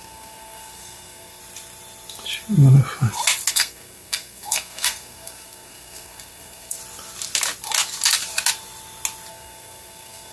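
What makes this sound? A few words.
cassette player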